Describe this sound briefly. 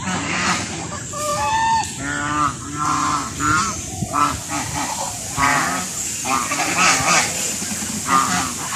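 A flock of domestic geese honking, with many short calls one after another and often overlapping.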